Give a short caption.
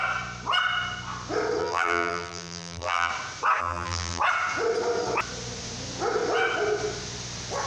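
Yorkshire terrier barking repeatedly, in runs of quick sharp barks broken by a few pauses.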